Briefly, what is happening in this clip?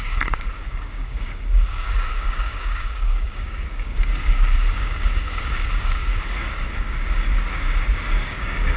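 Skis hissing and scraping over snow during a downhill run, under wind buffeting the microphone as a low, fluctuating rumble. The hiss swells and fades with the turns.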